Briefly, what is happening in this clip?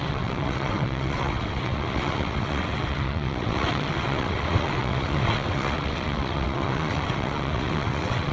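Sea water rushing and slapping around a moving boat, with wind buffeting the microphone, steady throughout. A low, steady drone runs underneath.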